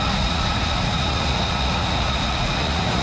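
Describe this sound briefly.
F-35B jets' F135 turbofan engines running at low power on deck as one jet taxis, a steady loud rush with a high whine on top.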